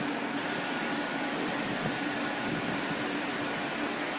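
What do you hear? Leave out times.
Rubber knitted-hose production line running: an even machine hiss with a low steady hum under it, from the hose knitting machine and rubber extruder at work.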